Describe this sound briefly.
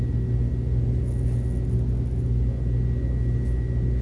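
Steady low electrical hum.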